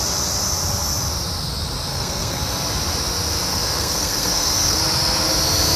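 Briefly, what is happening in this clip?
Small foldable quadcopter's motors and propellers whining in flight, a steady high-pitched buzz.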